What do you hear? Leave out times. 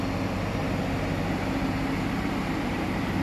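Komatsu PC200 hydraulic excavator's diesel engine running steadily as the boom, arm and bucket are worked, with a higher tone that comes and goes.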